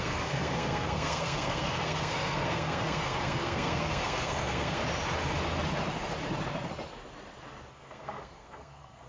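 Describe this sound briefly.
A long container freight train's wagons rolling past with a steady loud rumble of wheels on rails.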